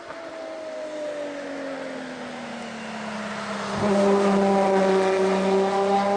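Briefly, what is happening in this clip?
Open-cockpit sports prototype race car, its engine note falling steadily as it slows for a bend.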